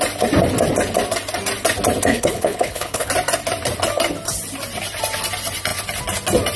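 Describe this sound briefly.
Wire whisk beating an egg-and-dark-brown-sugar pie filling in a stainless steel bowl.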